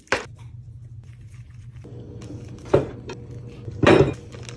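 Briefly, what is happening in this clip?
Kitchen cooking sounds: a spoon stirring and clinking in a stainless steel bowl of seasoned raw shrimp, and scattered knocks of utensils on cookware over a low steady hum.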